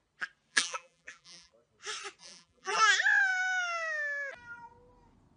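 Domestic cat making a few short sounds, then one long drawn-out meow about two and a half seconds in, falling slightly in pitch before it stops.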